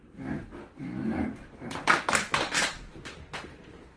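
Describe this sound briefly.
Siberian Husky puppy barking during play, in short sharp bursts.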